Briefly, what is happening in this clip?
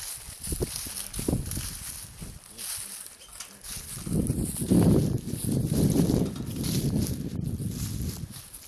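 Footsteps crunching through dry fallen leaves while approaching a box trap of feral hogs.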